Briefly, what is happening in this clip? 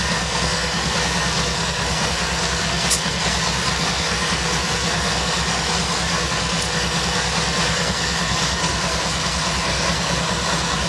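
Union Pacific GE wide-cab diesel locomotives rolling past at a crawl, their engines running with a steady low rumble and even throb, with occasional light wheel clicks on the rails.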